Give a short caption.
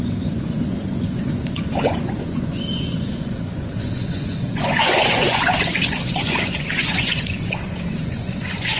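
Water trickling and splashing around a man bathing waist-deep in a swampy river.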